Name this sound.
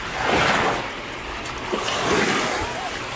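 ocean waves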